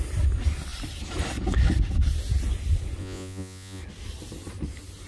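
Microfiber towel rubbing and wiping across a wet plastic headlight lens, clearing off the slurry after wet sanding with 800 grit, in irregular strokes that are loudest about two seconds in. A low rumble runs underneath.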